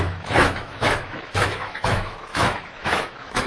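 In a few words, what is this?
footsteps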